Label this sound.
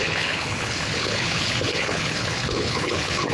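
frying food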